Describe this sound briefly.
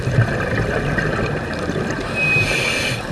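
Scuba diver breathing through a regulator, heard underwater.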